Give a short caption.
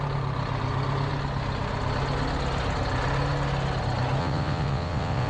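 GM 8-71 two-stroke V8 diesel in a 1958 Greyhound PD4104 bus idling steadily, heard up close at the open rear engine compartment.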